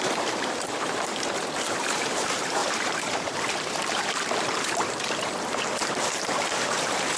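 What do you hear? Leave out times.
Water rushing and splashing along a kayak's hull as it moves through choppy sea, coming in uneven surges with small slaps and drips.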